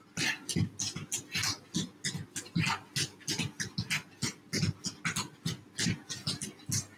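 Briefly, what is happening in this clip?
Feet landing on gym floor mats as two people jog on the spot.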